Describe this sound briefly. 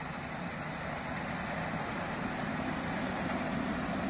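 Case IH Axial-Flow 6150 combine harvester running under load while cutting and threshing triticale with its wide grain header. The engine and threshing machinery give a steady drone with a held hum, growing steadily louder as the combine comes closer.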